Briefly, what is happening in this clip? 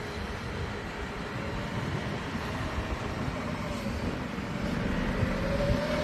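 Wind buffeting the microphone over a steady drone of airport ramp machinery.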